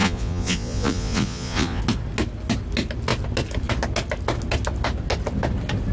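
A quick, uneven series of sharp hard strikes, about three to four a second, stopping shortly before the end.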